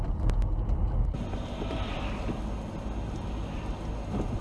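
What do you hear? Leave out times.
Dashcam recording from inside a car: steady low road and engine rumble.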